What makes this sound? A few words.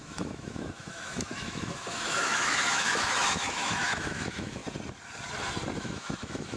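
steam train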